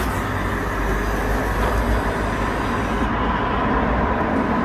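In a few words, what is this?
traffic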